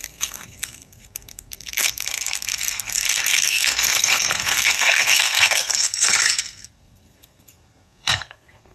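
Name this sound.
foil wrapper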